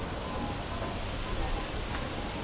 Trakai Historical National Park, Trakai, Lithuania - Ducks